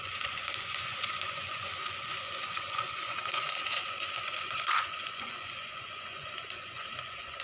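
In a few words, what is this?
frying onions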